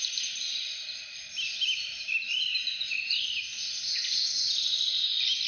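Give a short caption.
Many small birds chirping together in a dense, continuous chorus of overlapping short calls, swelling louder several times.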